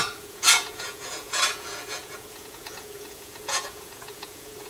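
A sharp click, then a few short scraping, rubbing sounds as the rod holding a styrofoam-ball Moon model is moved and repositioned.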